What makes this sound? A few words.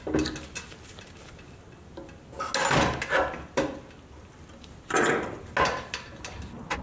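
pick tool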